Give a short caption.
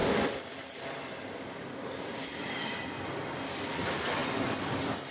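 BNSF double-stack container train rolling past: a steady loud rumble of steel wheels on rail with rhythmic clickety-clack from the wheels.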